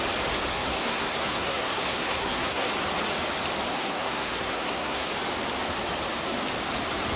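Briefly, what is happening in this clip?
Muddy floodwater rushing past in a fast torrent while heavy rain falls. The result is a steady, even wash of water noise.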